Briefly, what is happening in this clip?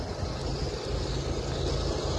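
Union Pacific diesel locomotives leading an intermodal train, their engines rumbling steadily and growing gradually louder as they approach.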